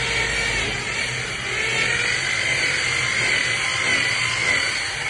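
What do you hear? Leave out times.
Corded rotary polisher buffing a boat hull, its motor running with a steady whine.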